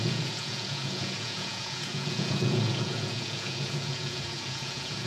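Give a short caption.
Amplified sizzle of a saxophone being deep-fried in hot oil: a steady hiss with a low hum underneath that swells and fades.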